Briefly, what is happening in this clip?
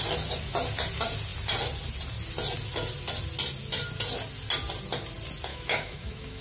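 Metal spatula scraping and clacking against an aluminium wok as chopped garlic and onion sizzle in melted margarine.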